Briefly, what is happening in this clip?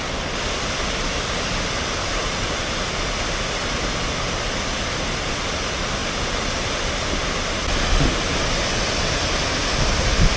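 Ryumon Falls, a broad waterfall 65 m wide and 20 m high on the Egawa river, giving a steady rush of falling water.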